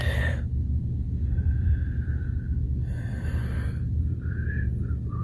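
A person breathing through the nose close to the microphone, with two hissy breaths (at the start and about two and a half seconds in) and faint short whistling tones on other breaths, over a low steady hum.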